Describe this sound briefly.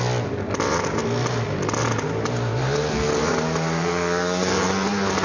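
Motorcycle engines running hard as riders circle the wooden wall of a well-of-death pit, the engine note wavering up and down as they go round. Loud and steady throughout.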